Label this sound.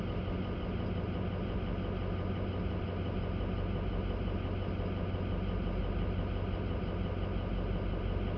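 car engine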